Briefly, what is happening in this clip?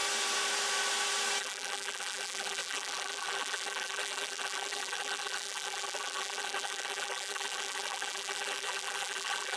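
Steady background hiss with a faint, even whine of several steady tones, unchanging throughout.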